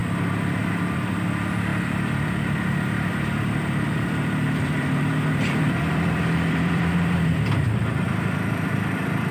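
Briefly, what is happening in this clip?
Steady engine and road noise of a moving road vehicle, heard from inside it; the engine hum shifts pitch a few times.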